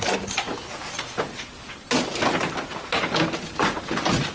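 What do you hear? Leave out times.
A front door being handled: a run of clicks and knocks.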